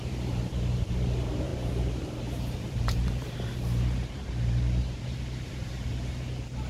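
Low steady mechanical rumble with a hum, with a brief high squeal about three seconds in.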